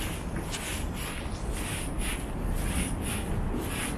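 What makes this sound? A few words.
footsteps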